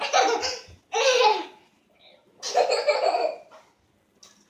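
A person laughing in three loud bouts, each a short run of breathy laughs.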